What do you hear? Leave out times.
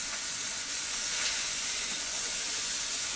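Venison frying in a hot pan on a gas stove, with a steady sizzle throughout.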